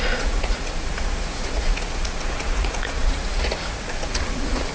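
Computer keyboard keystrokes: light, irregularly spaced key clicks as spreadsheet cells are cleared and retyped.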